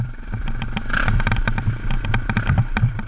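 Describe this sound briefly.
KTM off-road motorcycle engine running at fairly steady revs while riding a rocky track, with rattling and clicking from the tyres and chassis over loose stones.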